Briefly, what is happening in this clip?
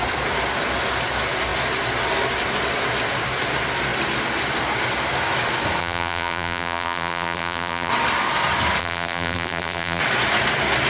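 Model railway train of gravel hopper wagons hauled by a model Ae 6/6 electric locomotive, its small wheels rolling and clicking over the track.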